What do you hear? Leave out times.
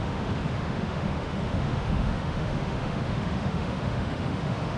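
Fast-flowing river rushing.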